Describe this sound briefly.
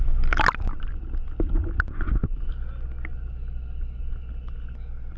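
Seawater splashing and sloshing around a camera at the surface as scuba divers jump in off a dive boat.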